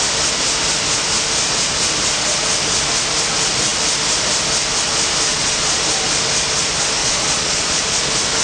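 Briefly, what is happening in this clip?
Steady, high-pitched hiss of running steam machinery, with a fast even pulse and a faint steady hum underneath, in the boiler room of the 1955 reciprocating steamship Shieldhall.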